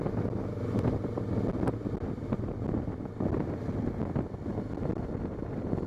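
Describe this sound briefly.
Motorcycle engine running at road speed, its pitch rising and falling gently with the throttle, with wind noise on the microphone and a few short knocks.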